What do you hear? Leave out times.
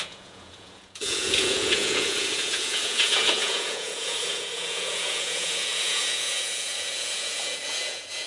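Water poured into the stainless steel water tank on the side of a wood stove.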